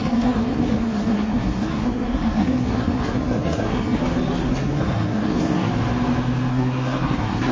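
Cummins L10 diesel engine of a Leyland Lynx Mk2 bus running under way, heard from inside the passenger saloon. It is a steady engine drone whose lower note drops a little over halfway through.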